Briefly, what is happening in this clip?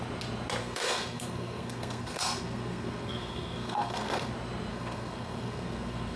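Plastic water bottles being handled and stacked.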